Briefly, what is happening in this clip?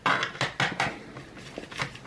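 Mini Phillips screwdriver backing out small screws from a laptop's plastic bottom panel: a run of quick, irregular clicks and taps of metal against plastic.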